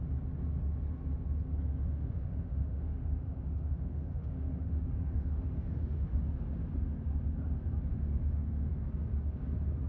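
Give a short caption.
Steady engine and road noise heard from inside the cabin of a moving road vehicle, a constant low rumble with a faint steady hum.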